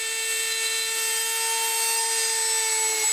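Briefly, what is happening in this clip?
Dremel rotary tool in a drill-press stand running at high speed with a steady high-pitched whine. Its pitch sags briefly several times as the tiny bit plunges through the copper-clad circuit board to drill component holes.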